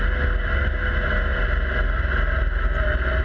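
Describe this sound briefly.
Yamaha YXZ1000R side-by-side's three-cylinder engine running under way on a dirt trail, heard from inside the cab.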